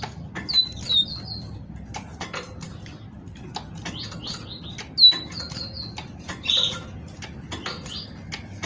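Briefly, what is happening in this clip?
Female great tit calling in a cage: short high notes at irregular intervals, some in quick runs of three or four, the calls a female uses to prompt males to sing. Wings flutter and claws tick against the perches and wire between the calls.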